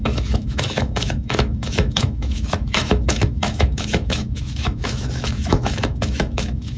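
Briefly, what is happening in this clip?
Tarot cards being shuffled and handled: an irregular run of soft flicks and slaps.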